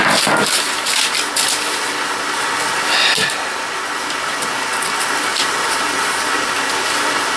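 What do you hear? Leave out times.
Cardboard and paper packaging rustling and crinkling as a box is unpacked, with scattered clicks and knocks.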